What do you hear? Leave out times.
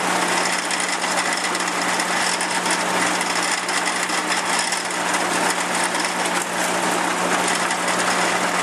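Farm machinery running steadily at close range: an engine with a constant low drone under a dense, unbroken mechanical clatter and hiss.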